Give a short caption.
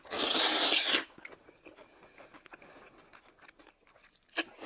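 Close-miked eating of noodles by two people: steady chewing and small mouth clicks, broken by several loud slurps of noodles.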